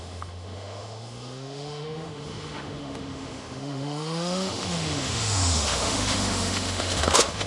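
Sport motorcycle engine revving, its pitch climbing, dropping and climbing again, then falling away. A rising hiss follows, and near the end come a few sharp loud crashes as the bike goes down.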